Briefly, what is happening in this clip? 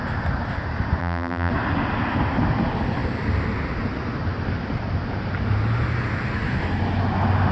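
Road traffic passing: vehicles go by one after another, swelling and fading.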